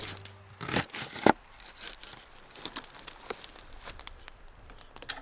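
Aluminium foil crinkling and rustling as diced sweet potato is scraped off a plastic cutting board onto it, with two sharp knocks between a half and one and a half seconds in.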